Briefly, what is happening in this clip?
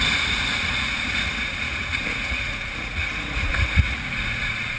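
Motorbike engine running and revving up and down while riding a dirt trail, heard with wind rumbling on the microphone.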